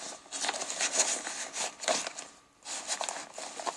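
Aged paper and card rustling and sliding as a card is drawn out of a paper pocket in a journal and handled, in soft, irregular scrapes with a short lull a little past halfway.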